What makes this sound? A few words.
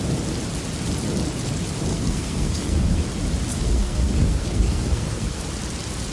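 rain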